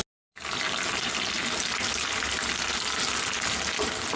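Chicken pakodas deep-frying in hot oil: steady sizzling with dense fine crackling as a slotted spoon moves them. The sizzling starts after a brief moment of silence near the start.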